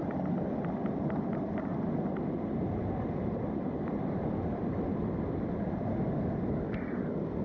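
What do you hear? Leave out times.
Whitewater rushing loudly and steadily under a logjam, heard from right at the water's surface.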